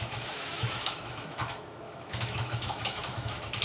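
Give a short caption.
Typing on a computer keyboard: irregular runs of key clicks, entering a list of team names.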